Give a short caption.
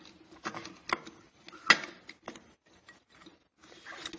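Steel clutch parts clicking, clinking and rattling as a hub is turned by hand and worked down onto the splines of the clutch pack inside an automatic transmission case.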